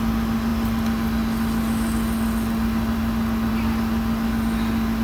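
A steady low hum over faint background hiss, unchanging throughout, with no distinct event.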